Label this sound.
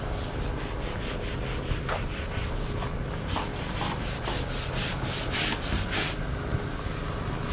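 scrub brush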